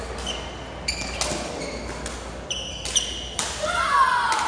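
Badminton rally in an echoing hall: sharp cracks of rackets striking the shuttlecock, with shoes squeaking on the court floor. A child's shout rings out near the end and is the loudest sound.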